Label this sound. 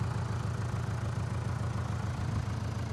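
truck engine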